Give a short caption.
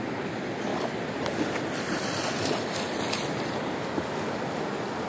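Steady rush of flowing river water.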